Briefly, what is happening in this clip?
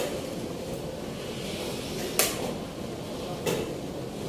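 Plastic chess pieces set down with sharp knocks on a roll-up board on a table.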